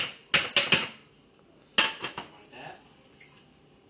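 Non-stick frying pan knocking and clattering against a metal sheet tray as it is turned upside down to release a steamed rice sheet: a quick run of sharp, ringing knocks in the first second, then another knock with a few lighter clatters about two seconds in.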